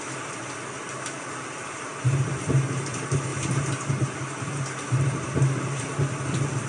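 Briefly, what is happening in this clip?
Steady rain ambience, an even hiss with faint scattered ticks.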